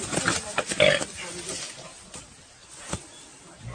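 A wild pig squeals, with the loudest cry about a second in, as a leopard attacks it. Sharp clicks come here and there, one of them clearly about three seconds in.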